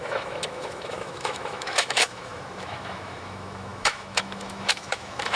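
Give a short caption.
Nerf Elite Barrel Break IX-2 spring-powered double-barrel dart blaster being fired and worked by hand.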